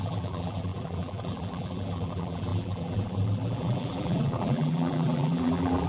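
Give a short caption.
Alcohol-burning V8 of a top alcohol funny car running.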